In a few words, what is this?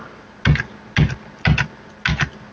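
keyboard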